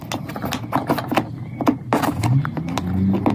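Irregular light clicks and taps as fingers work a pink plastic chicken-waterer nipple with a metal pin. A low steady hum comes in about two and a half seconds in.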